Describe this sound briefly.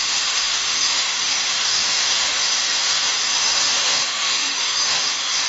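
Ryobi rotary tool running at speed with a 1-inch abrasive cut-off wheel, grinding a slit lengthwise along the tube that holds a sand core, cutting down until it reaches the sand. A loud, steady high-pitched grinding whine.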